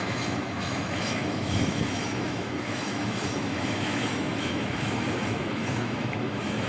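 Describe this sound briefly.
Sydney Trains double-deck electric train running past, with steel wheels clacking over rail joints and a thin wheel squeal over the rumble.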